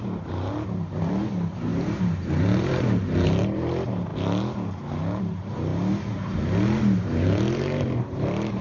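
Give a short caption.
Fox-body Ford Mustang engine idling.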